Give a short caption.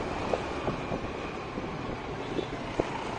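Motor scooter riding along a street: a steady low engine drone under road noise, with wind rushing over the microphone and a few short knocks along the way.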